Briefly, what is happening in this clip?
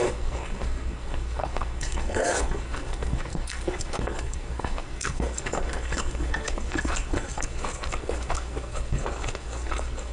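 Close-miked eating sounds: a person biting, crunching and chewing Korean side dishes and rice, with small clicks of chopsticks and spoon against ceramic bowls.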